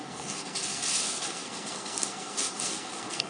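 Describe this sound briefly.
A large knife cutting along the back of a whole grouper on a plastic cutting board, the blade scraping through the scales and flesh as the fillet is opened.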